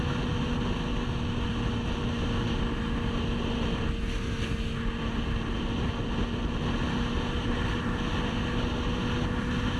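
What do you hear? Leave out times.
2003 Yamaha R6's inline-four engine running at a steady cruise.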